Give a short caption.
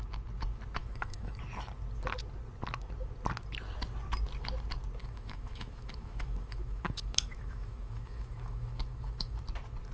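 A person chewing and biting food close to the microphone, with many small wet clicks and crunches, over a steady low hum.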